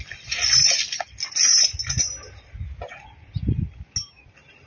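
Metal chain on an Asian elephant's leg clinking and rattling in two bursts as the elephant gets up from lying down, followed by a few soft low thuds as it shifts its weight.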